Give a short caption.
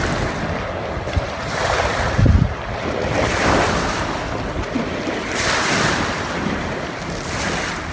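Small waves washing onto a gravel beach, with wind buffeting the microphone.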